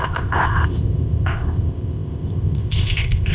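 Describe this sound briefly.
Slime filled with mini balls being squished and mixed.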